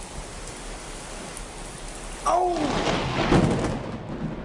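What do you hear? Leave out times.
Steady rain.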